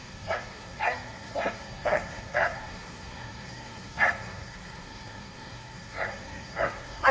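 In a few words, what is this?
hound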